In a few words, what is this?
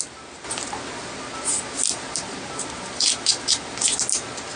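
parchment paper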